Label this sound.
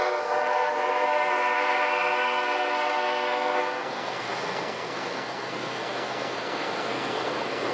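train horn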